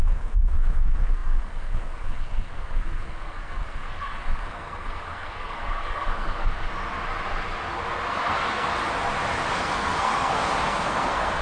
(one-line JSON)
{"title": "Rissen, Hamburg, Deutschland - Traffic", "date": "2016-02-06 20:08:00", "description": "Traffic rushing in and out the city", "latitude": "53.58", "longitude": "9.76", "altitude": "21", "timezone": "Europe/Berlin"}